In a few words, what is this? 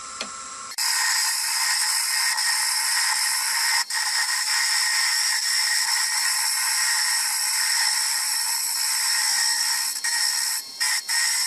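wood lathe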